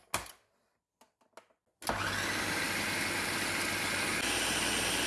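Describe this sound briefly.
A few clicks and knocks.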